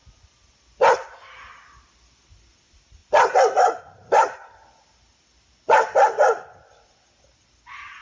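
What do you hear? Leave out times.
A dog barking at a fox.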